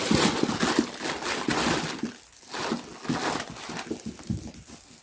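Small dogs, a Yorkie puppy and a Pomchi, scuffling in play on carpet, with rustling as one dog noses into a fleece blanket: irregular short rustles that die down near the end.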